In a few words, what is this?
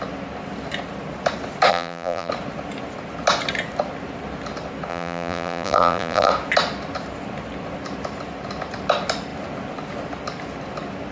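diecast model car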